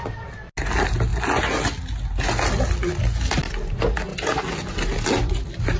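Packaging being handled: crinkling and rustling with many sharp crackles and tearing sounds, and a louder crack about five seconds in.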